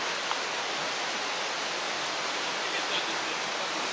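Steady rush of a river, an even wash of water noise, with a single small click about half a second in.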